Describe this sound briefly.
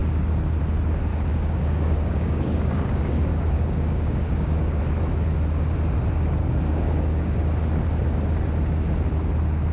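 Cessna 172's four-cylinder piston engine and propeller droning steadily in flight, with a strong rush of wind over the microphone.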